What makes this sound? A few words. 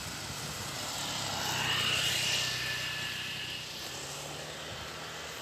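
engine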